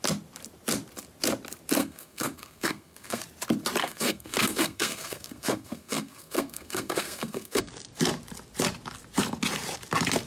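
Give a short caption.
Hands kneading, squeezing and pulling apart a large blob of dried-out blue cotton slime, with irregular squishing, tearing and crackling.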